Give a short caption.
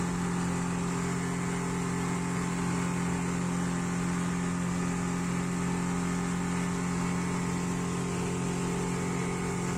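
Yamaha 150 outboard motor running steadily at speed, with the rush of water spray thrown off the wake.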